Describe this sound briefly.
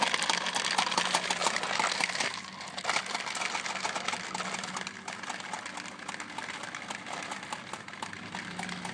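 Plastic corn-popper push toy rolled across concrete.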